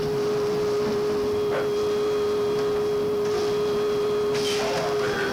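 Inside a MAN articulated trolleybus on the move: a steady, unchanging electrical whine over the running noise of the bus, with a couple of faint clicks.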